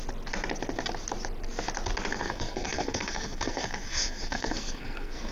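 Typing on a 2016 MacBook Pro's flat butterfly-switch keyboard: a quick, uneven run of soft key clicks as a sentence is typed with two fingers, thinning out near the end.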